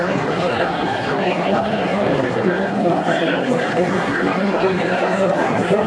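Crowd chatter: many people talking at once in a steady babble of voices.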